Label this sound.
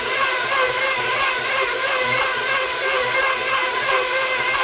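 stand mixer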